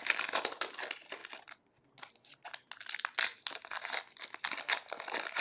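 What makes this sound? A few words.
foil wrapper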